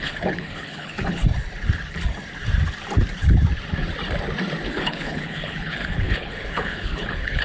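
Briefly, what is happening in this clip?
Wind buffeting the microphone over water lapping on a small fishing boat, with scattered sharp clicks and knocks.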